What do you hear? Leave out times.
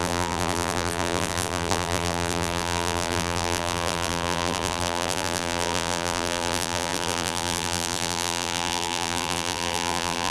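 ACE Trains O gauge model train running on the layout: a steady mechanical running noise with fine rapid clicking of wheels on the track and a constant whine.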